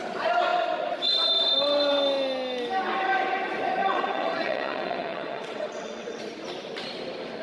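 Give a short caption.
Basketball bouncing on a hard indoor court in a large, echoing hall.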